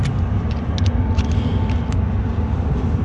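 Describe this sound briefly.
Steady low rumble, with scattered clicks and light knocks of a screwdriver and gloved hands working on wiring terminals in a rooftop HVAC unit's control panel.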